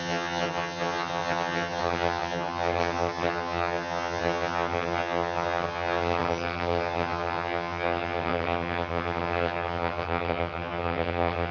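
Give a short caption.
Aerial fireworks going off in a dense, continuous barrage of overlapping bursts.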